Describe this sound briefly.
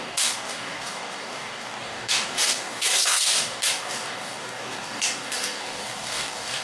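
Bubble wrap being squeezed and twisted by hand: irregular quick pops and clicks with longer bursts of crackling plastic, several bubbles bursting at once.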